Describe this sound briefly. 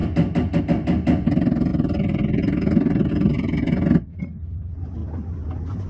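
Rapid, even mechanical hammering on the dented sheet-metal side panel of a Toyota Tundra while it is straightened under chain pull.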